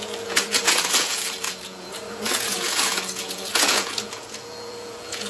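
Bissell vacuum cleaner running with a steady hum while it sucks up small wooden tiles and plastic discs from a rug; the debris clatters up through it in several loud rattling bursts.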